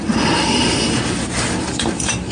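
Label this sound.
drill bit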